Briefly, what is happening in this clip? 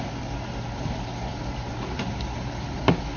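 Knife taps on a cutting board while fish is sliced for sashimi: sharp clicks, a few louder ones.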